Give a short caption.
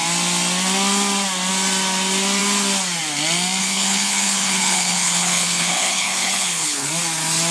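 Two-stroke carving chainsaw cutting into wood. The engine revs up hard and drops back again and again as the throttle is worked through short carving cuts, with the chain rasping through the wood.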